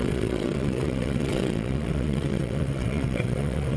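Mini Sprint racing car's engine running loud and steady, heard from inside the car.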